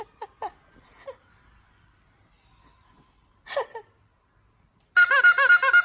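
Rubber chicken squeak toy squeezed, giving a few faint single squeaks and then a loud quick run of about eight short squeaks near the end.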